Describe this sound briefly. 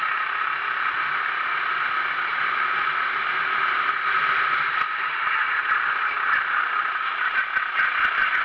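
Onboard sound of a Sodi RT8 390cc four-stroke racing kart at speed: a steady engine drone mixed with a hiss of wind and tyre noise.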